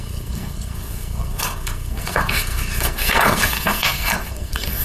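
A paper picture book being handled and a page turned: a few soft rustles and taps over a low steady room hum.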